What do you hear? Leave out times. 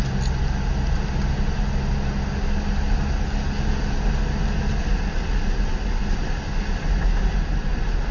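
Car driving, heard from inside the cabin: a steady low road and engine rumble.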